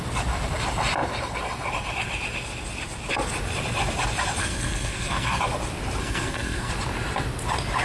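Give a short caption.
Green-capped glue applicator rubbed across the back of a cardstock panel: faint scratching and rubbing, broken by a few light clicks and taps.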